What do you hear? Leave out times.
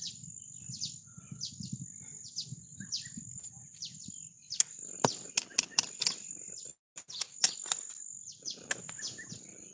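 Forest birds chirping in many quick falling calls over a steady high-pitched insect drone, with a low rumble of movement on the microphone.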